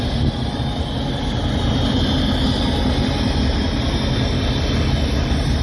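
Diesel locomotive and a train of empty coal hopper cars rolling past close by: a steady low rumble of the engine and of wheels running on the rails.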